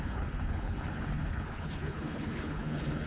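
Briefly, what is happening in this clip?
Street traffic: a steady rumble of vehicle engines going by.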